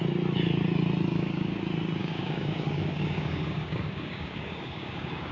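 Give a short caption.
Road traffic passing close by: the engines of a heavy flatbed truck, cars and a motorcycle.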